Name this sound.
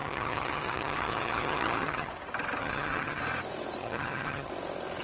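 tractor engine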